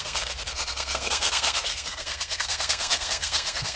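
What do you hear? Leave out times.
Stiff-bristled scrub brush scrubbing a plastic interior trim panel wet with plastic and leather cleaner.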